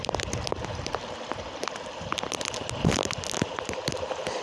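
Heavy rain falling, with individual drops ticking sharply and irregularly close to the microphone. A louder thump about two and a half seconds in.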